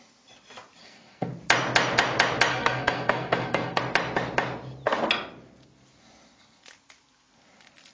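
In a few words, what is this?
hammer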